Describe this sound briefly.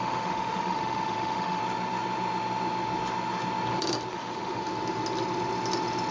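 Milling machine spindle running steadily with a drill bit in its chuck, drilling into a metal block held in the vise; the drive gives a constant whine over a low hum.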